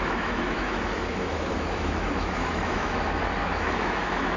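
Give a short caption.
Class 166 Turbo diesel multiple unit running past along the platform.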